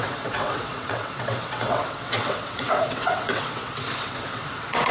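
A spatula stirring and scraping chicken liver through thick coconut-milk adobo sauce in a nonstick wok, the sauce sizzling as it cooks down. A few sharp knocks near the end.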